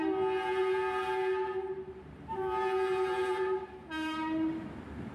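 Class 175 diesel multiple unit's two-tone horn sounding three blasts as it departs: a long one that steps from the low note up to the high note, a shorter high one, then a short low one.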